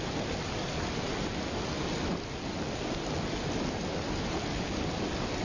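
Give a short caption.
Heavy rain pouring and splashing onto a wet surface, a dense steady hiss.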